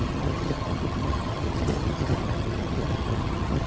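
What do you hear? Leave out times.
A Washington Metro railcar running at speed, heard from inside the car: a steady low rumble of wheels on the rails and the car's running gear.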